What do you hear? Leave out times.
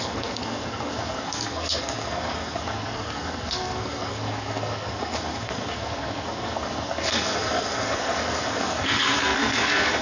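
Onion pakoras in gram-flour batter deep-frying in a kadai of hot oil, the oil bubbling and sizzling steadily.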